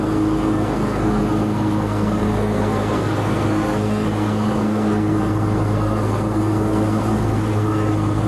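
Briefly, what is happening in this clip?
John Deere Z-Trak zero-turn mower running steadily while mowing, a loud, even engine hum with no change in pace.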